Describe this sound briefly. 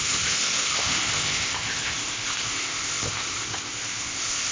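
Steak sizzling on a hot grill grate during its final sear, a steady hiss with scattered small pops and crackles.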